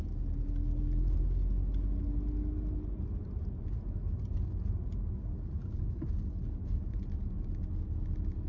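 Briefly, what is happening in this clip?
Steady low rumble of a car's engine and tyre noise heard from inside the cabin while driving.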